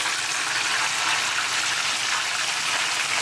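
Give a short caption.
Shrimp tempura deep-frying in a pan of hot oil: a steady, dense sizzling hiss.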